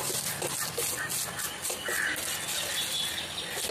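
Wooden spatula knocking and scraping against a metal pan while stirring noodles, a few scattered taps with the loudest near the end.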